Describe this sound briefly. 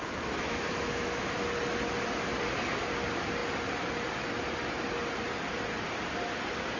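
Express tunnel car wash running, heard from outside the tunnel.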